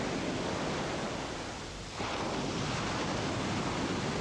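Strong wind blowing, a steady rushing noise that sags briefly about one and a half seconds in and returns abruptly.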